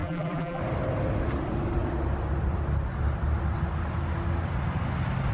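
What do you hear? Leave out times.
Heavy diesel trucks driving past one after another, engines running under tyre and road noise.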